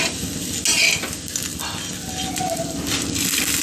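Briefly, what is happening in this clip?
A flat spatula scraping and tapping on a hot tawa griddle as a masala dosa is folded over its potato filling, over a light sizzle of the dosa cooking. The scrapes and clinks come at irregular intervals.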